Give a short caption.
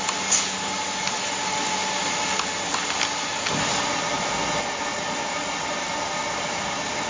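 Trumpf TruLaser Tube 5000 CNC tube laser cutter running: a steady mechanical hum and hiss.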